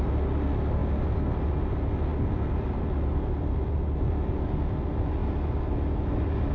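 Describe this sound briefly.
Steady engine and road rumble of a vehicle being driven along a road.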